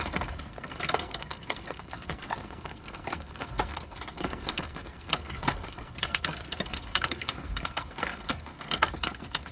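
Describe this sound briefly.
Slow-moving lava front crackling and clinking: a dense, irregular run of small clicks and ticks as its crust cracks and glowing chunks shift and tumble.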